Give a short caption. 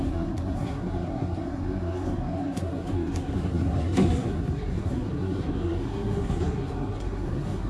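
Hess Swisstrolley 3 trolleybus under way.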